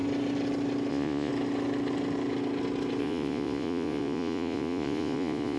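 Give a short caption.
Electric motor belt-driving a homemade 3D-printed permanent magnet generator at about 900 rpm: a steady mechanical hum with one strong held tone.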